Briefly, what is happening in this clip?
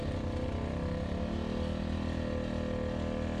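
Honda quad bike's engine running under load over soft boggy ground, its revs rising and falling again and again as the throttle is worked. A steady whine runs alongside the engine through much of the ride.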